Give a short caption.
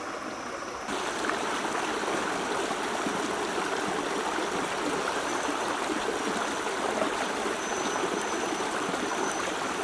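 Shallow rocky stream running over a riffle: a steady rush of flowing water.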